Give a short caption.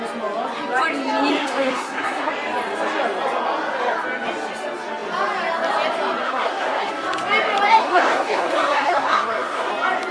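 Indistinct chatter of many voices overlapping in a busy shop, with no single voice standing out.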